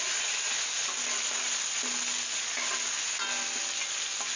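Whole spices frying in hot oil in an aluminium kadhai: a steady sizzle, with a metal spoon stirring and scraping against the pan. The fenugreek seeds are starting to burn a little.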